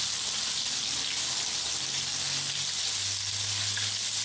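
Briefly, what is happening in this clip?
Flour-coated chicken wings deep-frying in hot oil in a steel wok: a steady sizzle, with a few sharper pops of spattering oil now and then.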